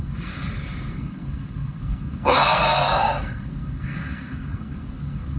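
A woman exhaling hard in time with a dumbbell chest fly, breathing out as the weights come together. One loud breath comes about two and a half seconds in, with fainter breaths around one second and four seconds in, over a low steady hum.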